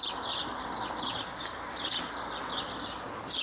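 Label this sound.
bird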